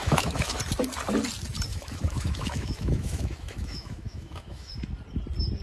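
Water splashing and churning for about the first second and a half, then a steady low rumble with faint high chirps repeating about every half second in the second half.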